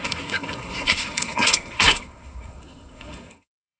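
Combination wrench clicking and knocking against an exhaust manifold stud and nut on a Honda cylinder head as it is worked to break the stud loose. A few sharp metallic clinks, the loudest about two seconds in.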